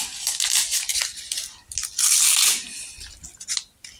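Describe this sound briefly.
A small crinkly wrapper packet being torn open and crumpled by hand.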